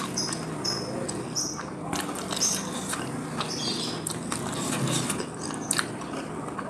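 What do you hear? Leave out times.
Close-miked chewing of a mouthful of jengkol (dogfruit) balado and rice, with many short, wet mouth clicks.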